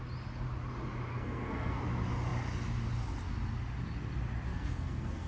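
Road traffic: a motor vehicle passing on the highway, a low engine hum with tyre noise that grows louder over the first couple of seconds and then holds.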